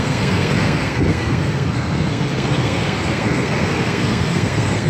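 Steady rumbling noise of an LRT Line 1 light-rail train running on the elevated track, with a single short knock about a second in.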